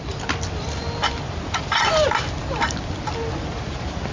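Metal muffin tin clattering and scraping on concrete as a dog noses tennis balls out of its cups to get treats underneath: a scatter of short knocks and clinks, the loudest cluster about two seconds in.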